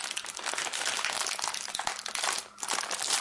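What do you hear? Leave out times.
Crinkling and crackling of a plastic cookie bag being handled and opened, its resealable flap peeled back from the tray inside.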